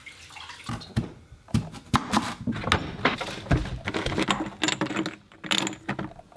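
Kitchen handling noise: spice jars knocking and clicking together as a cupboard carousel of jars is rummaged through, a string of irregular sharp clicks and knocks that thins out near the end.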